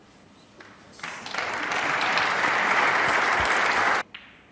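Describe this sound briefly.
Two sharp clacks of snooker balls being struck and colliding.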